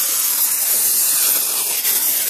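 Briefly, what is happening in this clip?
Compressed-air blow gun blasting a steady hiss of air into a car's door sill and door gaps, blowing out water left after the wash.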